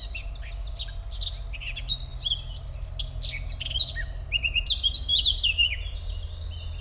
edge of park Pszczelnik, Siemianowice Śląskie - Eurasian black cap
at the edge of park Pszczelnik, Eurasian black cap (Mönchsgrasmücke in german) in tree above me, quite unimpressed of my presence
(Sony PCM D50, DPA4060)